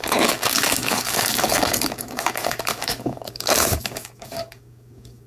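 Foil Pokémon booster pack wrapper crinkling and tearing as it is opened by hand. It stops about three and a half seconds in.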